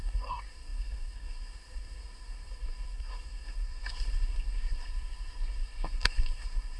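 Hooked smallmouth bass splashing at the water's surface as it is drawn in and grabbed by hand. A run of short splashes and knocks fills the second half, with the sharpest one near the end, over a low steady rumble.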